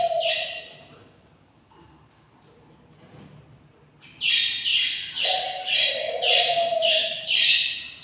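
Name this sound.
budgie chicks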